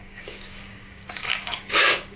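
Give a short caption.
Metal tongs clinking against a steel plate of boiled corn kernels: about five short, sharp clinks.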